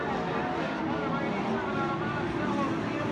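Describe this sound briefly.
A field of late model stock cars racing around a short oval, their V8 engines rising and falling in pitch as they go through the turns and down the straights.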